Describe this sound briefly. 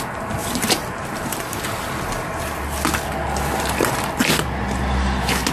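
Slime being kneaded and folded by hand, squishing, with scattered sharp pops and clicks at irregular intervals.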